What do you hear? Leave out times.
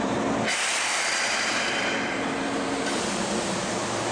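Keihan commuter train releasing compressed air.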